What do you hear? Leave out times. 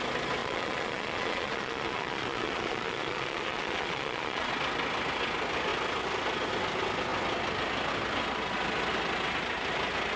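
GAZ-3309 truck's four-cylinder MMZ D-245 diesel idling steadily.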